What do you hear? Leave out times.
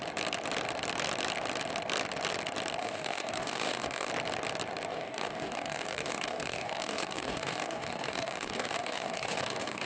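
Loud, steady rush of wind over a handlebar-mounted camera on a bicycle riding fast along a paved road, with road noise mixed in.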